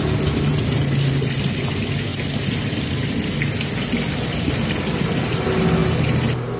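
Steady rushing hiss of running water, which drops away suddenly about six and a half seconds in.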